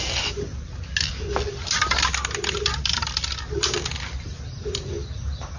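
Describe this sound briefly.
Aerosol spray-paint can hissing in many quick short bursts.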